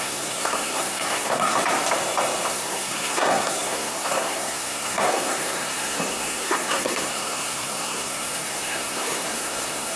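Scattered metal clicks and knocks as a steel plate cylinder is handled and seated in the holders of a flexo plate mounting machine, over a steady hiss. The knocks fall in the first half; after that only the hiss remains.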